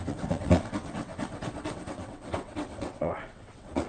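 A knife slitting the packing tape along a cardboard box seam: a rapid run of short scratchy clicks, with one sharper knock about half a second in.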